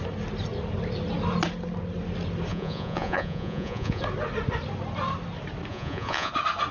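Cleaver and hands working a bunch of sugar palm fruits, cutting and snapping them off the stalk: a few sharp knocks, the loudest about one and a half seconds in and another about six seconds in.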